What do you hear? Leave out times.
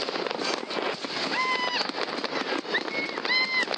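Many fireworks going off across a city: a continuous crackle of distant bangs and pops.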